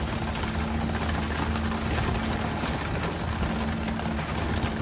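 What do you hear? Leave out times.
Fishing boat's engine running steadily with a low hum, over a steady hiss like water spray.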